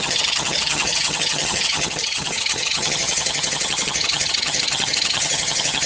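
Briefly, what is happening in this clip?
Scale-model Associated Li'l Brother hit-and-miss gas engine running on battery spark ignition through a high-tension coil: a fast, even patter of firing strokes with the clatter of its small valve gear, its two flywheels spinning.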